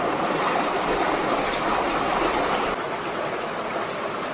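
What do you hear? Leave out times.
Shallow rocky mountain stream running and splashing over stones in a steady rush, its level stepping up and down several times.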